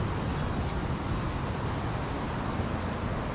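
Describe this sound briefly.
Wind rumbling on the microphone over the steady wash of ocean surf breaking against a rock jetty.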